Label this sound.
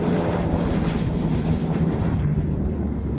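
propeller aircraft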